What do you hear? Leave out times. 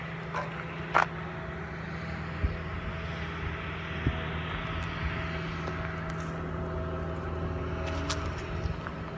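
Steady motor-vehicle engine hum and traffic noise.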